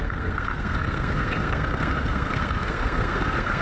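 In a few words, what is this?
motorcycle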